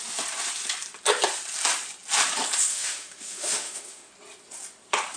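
Bubble wrap and plastic packaging crinkling and rustling as it is handled, in irregular bursts with short pauses.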